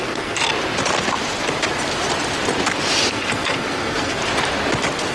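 Steel points of old-fashioned crampons on a leather boot kicking and scraping against glacier ice: a run of sharp, irregular clicks and taps with a brief scrape a little after two and a half seconds in.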